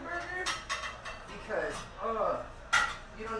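Ceramic plates clinking and clattering as they are handled and loaded into a dish rack at a commercial dish sink. Sharp knocks come through now and then, the loudest about two and a half seconds in.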